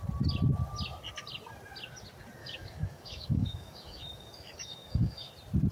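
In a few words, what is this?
horse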